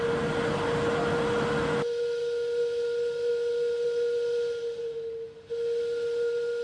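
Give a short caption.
Steam hissing from a small live-steam locomotive.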